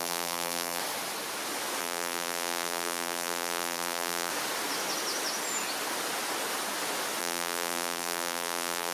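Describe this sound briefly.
Rocky river rapids: water rushing and splashing over boulders in a steady, full roar of white noise.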